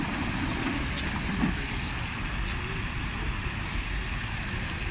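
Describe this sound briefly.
Steady outdoor background noise.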